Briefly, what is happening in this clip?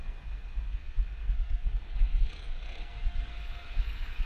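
Low wind rumble on the microphone of a camera riding through dense city traffic, over the steady noise of the surrounding cars, buses and vans, which swells a few times as vehicles pass close by.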